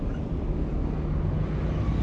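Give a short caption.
Road traffic on a city street: a steady rumble of car engines and tyres.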